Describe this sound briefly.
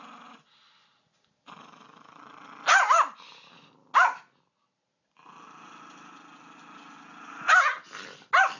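Small dog growling in long drawn-out stretches separated by brief pauses, breaking into sharp barks.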